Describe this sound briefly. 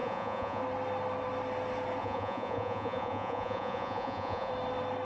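Electric nail drill running steadily with a constant whine, its metal burr grinding down a thick, dead toenail.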